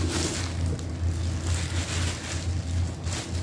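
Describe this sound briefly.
Clear plastic wrapping rustling and crinkling in irregular bursts as a wax warmer is pulled out of its bag, over a steady low hum.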